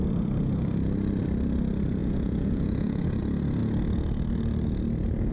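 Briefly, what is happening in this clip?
Racing kart engines at full throttle heard from onboard, pitch climbing as the kart accelerates and dropping off into the corners over and over.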